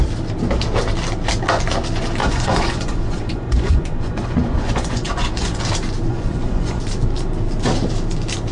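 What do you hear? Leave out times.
Crinkling and tearing of cellophane shrink wrap and foil trading-card pack wrappers, with clicks and scrapes from a cardboard card box being opened and handled.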